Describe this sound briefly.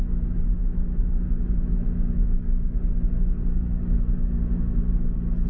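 Car cabin noise while cruising on a highway: a steady low rumble of engine and tyres on the road, with a constant engine hum underneath.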